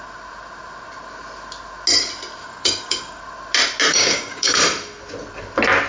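Metal cutlery clinking and scraping against a ceramic plate: about seven sharp clinks spread through the second half, the loudest near the middle.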